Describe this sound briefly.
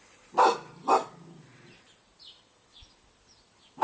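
English bull terrier barking.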